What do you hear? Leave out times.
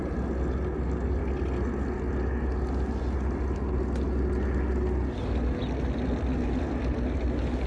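Kitchen knife scraping the scales off a small whole fish on a wooden board.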